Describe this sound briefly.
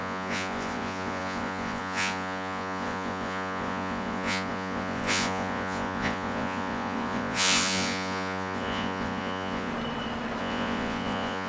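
A bus engine running slowly as the bus manoeuvres.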